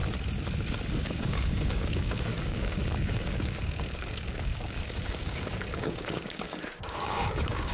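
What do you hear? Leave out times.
Mountain bike descending a rocky forest singletrack: tyres running over dirt and stones, with irregular knocks and clatter from the bike over the rough ground.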